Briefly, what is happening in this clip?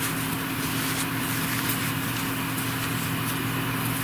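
Steady low electrical hum, with faint soft rustles of cotton yarn being handled and pulled from a skein.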